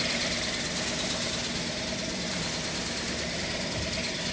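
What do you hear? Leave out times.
WowWee Dragonfly RC ornithopter in flight.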